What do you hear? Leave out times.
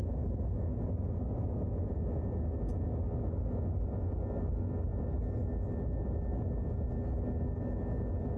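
Jet airliner's engines at takeoff power heard from inside the cabin during the takeoff roll: loud, steady engine noise with a deep rumble and a steady high whine.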